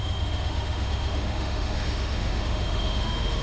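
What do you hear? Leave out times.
Freight cars rolling past quietly.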